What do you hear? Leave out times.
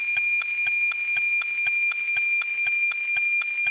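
NOAA-19 APT weather-satellite signal, FM-demodulated from 137.1 MHz by an RTL-SDR receiver.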